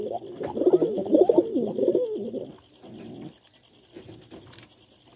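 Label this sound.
pigeon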